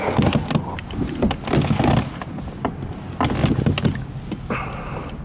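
Irregular knocks, clicks and rattles in several short clusters as gear is handled and bumped against the hard plastic hull of a pedal kayak.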